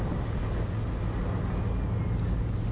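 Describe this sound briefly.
A motorboat's engine running steadily with a low hum, mixed with water rushing past the hull and wind buffeting the microphone.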